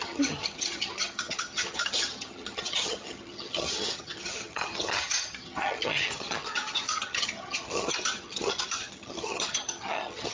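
Eating at a table: metal spoons and chopsticks clink and tap against plates and glass mugs, over and over. Between them come slurps of noodles and of a milky oat drink.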